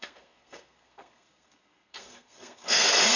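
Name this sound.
drill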